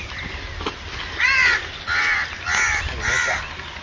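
A crow cawing four times in quick succession, the calls about half a second apart.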